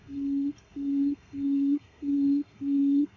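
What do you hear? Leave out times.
A quail call lure plays through a small loudspeaker.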